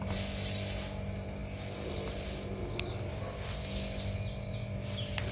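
Rose-ringed parakeet biting and chewing a chunk of guava with its beak: soft scattered crunches and a few sharp clicks.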